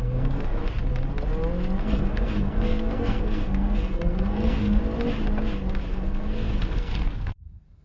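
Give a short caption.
Subaru Forester's turbocharged flat-four engine revving hard under acceleration, heard from inside the cabin.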